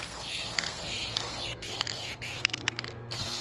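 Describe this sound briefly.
Aerosol spray paint can fitted with a wide graffiti cap, hissing as paint is sprayed onto a wall.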